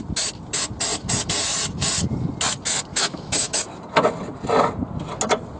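Aerosol can of Holts silicone spray hissing in a run of short squirts, about three a second with one longer squirt about a second in, lubricating a seized rubber control-arm bush so it will slip out. A sharp knock near the end.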